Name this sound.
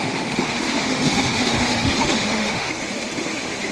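stream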